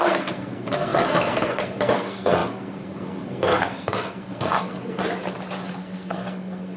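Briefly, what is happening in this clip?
Crisp chocolate lidah kucing cookies being popped out of a baking mold and dropping onto a wire cooling rack.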